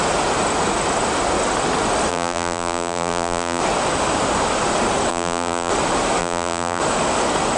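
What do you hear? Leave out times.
Steady rushing of a flowing stream, with a thin, high, steady insect drone above it.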